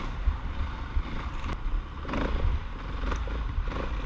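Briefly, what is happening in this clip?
Dirt bike engine running and revving as the bike rides over a rough, rutted dirt track, heard from a helmet-mounted camera, with clattering and knocks from the ride.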